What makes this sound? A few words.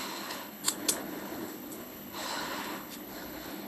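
ribbon connector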